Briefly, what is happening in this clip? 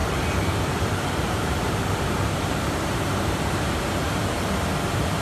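Mesh-belt veneer dryer running: a steady, loud rushing noise from the machine.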